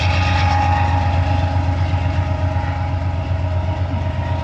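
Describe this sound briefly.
Diesel locomotive at the rear of a loaded freight train moving away. It makes a steady low engine rumble that slowly fades, with a few faint steady high tones over it.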